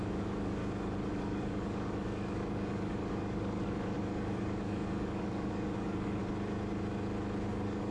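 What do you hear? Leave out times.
Hughes 269C (Schweizer 300C) helicopter heard from inside the cockpit: its piston engine and rotor run steadily with an even pitch as it flies in low and slow over a field to land.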